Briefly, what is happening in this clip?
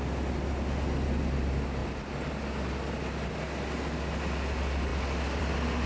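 Hino Ranger SG 260TH tractor unit's diesel engine running as it pulls a loaded box trailer slowly past.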